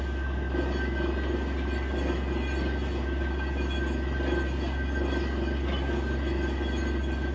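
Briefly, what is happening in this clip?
Truck-mounted borewell drilling rig running steadily under load, its engine and drilling machinery giving a constant drone with a steady high whine. Compressed air is blowing water and rock cuttings up out of the borehole.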